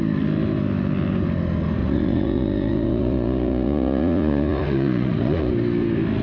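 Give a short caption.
Honda CRF250R motocross bike's single-cylinder four-stroke engine revving up and falling back again and again as the rider accelerates, shifts and rolls off.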